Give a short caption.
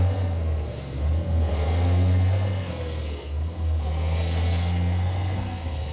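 Semi truck's straight-piped Cat C15 diesel pulling hard under acceleration. The loud low drone drops out briefly several times as it goes through the gears.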